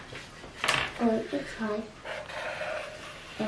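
A person's voice in a few short, quiet murmured syllables, with a light click about a second in.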